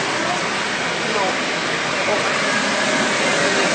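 Steady shop background hum with faint voices talking in the distance.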